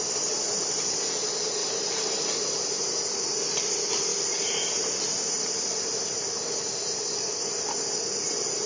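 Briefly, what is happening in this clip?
Steady, high-pitched chorus of insects trilling, with a fainter steady lower hum beneath.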